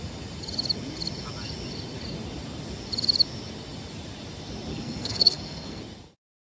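Crickets chirping in short, high trills every second or two over a steady low hiss. The sound cuts off suddenly near the end.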